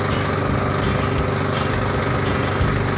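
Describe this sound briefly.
Small petrol engine running steadily at a constant speed, driving the pump of a power sprayer that pushes disinfectant through a hose.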